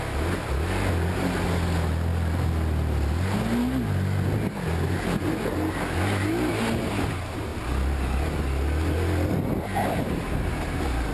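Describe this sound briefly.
Hero Xpulse 200's single-cylinder engine revving up and down again and again, over the wash of water around the bike, as it is ridden through a shallow rocky river.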